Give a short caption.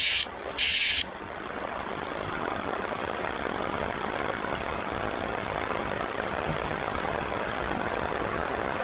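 Steady rush of river water running over a shallow run.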